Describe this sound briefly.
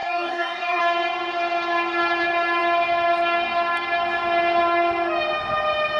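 Vande Bharat Express train horn sounding long chord-like blasts.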